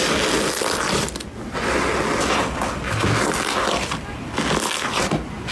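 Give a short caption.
Hands pressing and kneading fluffy slime, giving irregular crackling, squelching bursts.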